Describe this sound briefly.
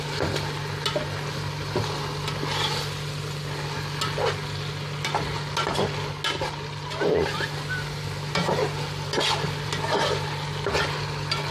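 A metal spatula scraping and clinking irregularly against a metal pot as it stirs fish pieces in a tomato mixture, with a steady sizzle of frying underneath.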